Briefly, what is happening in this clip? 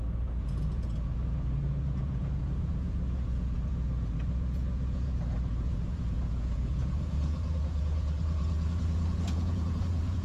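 Off-road wrecker truck's engine running at low speed as it tows a rock-crawler buggy on its boom along a dirt trail, its pitch drifting up and down.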